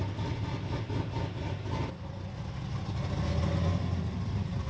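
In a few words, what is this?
truck exhaust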